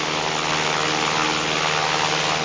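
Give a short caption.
Light propeller aircraft in flight.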